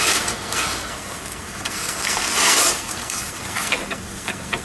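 Small handling noises from hands working at an engine's belt tensioner bracket: a brief rustle about two and a half seconds in, then several light metallic clicks, over a low steady hum.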